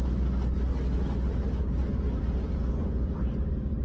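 Steady low rumble of a Jeep's engine and road noise heard inside the cabin while driving.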